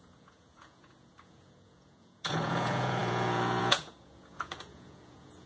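A loud electric buzz from the washing machine test setup as the control board energises a part during its self-test, lasting about a second and a half and switching on and off abruptly, with light clicks before and after.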